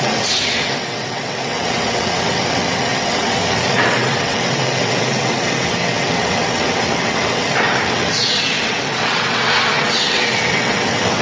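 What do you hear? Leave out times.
Stainless steel pipe making machine running: a steady, loud mechanical hum and hiss, with a few brief high sweeps that fall in pitch.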